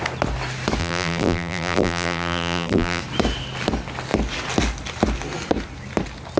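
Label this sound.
mallet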